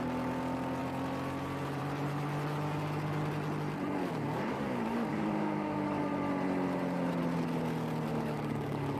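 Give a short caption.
Yamaha motorcycle engine at speed on track, its pitch sinking and climbing several times as the rider rolls off into corners and accelerates out.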